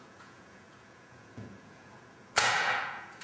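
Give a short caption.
Staple gun driving staples through canvas into a wooden stretcher frame.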